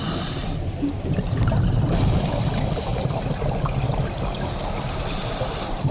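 Scuba diver breathing through a regulator underwater. Bursts of bubbly hiss lasting a second or two alternate with quieter gaps in a slow breathing cycle, over a low steady rumble.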